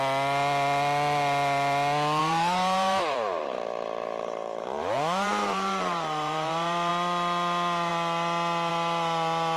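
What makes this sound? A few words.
chainsaw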